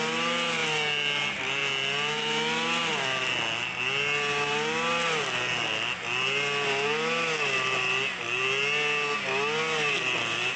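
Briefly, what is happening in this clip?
Petrol brush cutter (line trimmer) engine running near full throttle while cutting tall grass.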